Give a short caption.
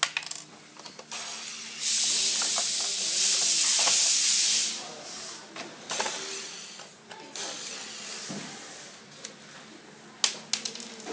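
Electric screwdriver whirring as it backs screws out of a robot vacuum's plastic chassis, with sharp clicks and knocks of plastic parts and screws being handled.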